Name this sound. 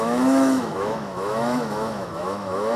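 snowmobile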